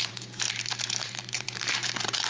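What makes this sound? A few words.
foil wrapper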